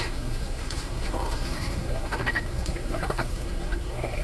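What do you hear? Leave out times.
Vervet monkeys making short, squeaky calls and chirps, repeated on and off.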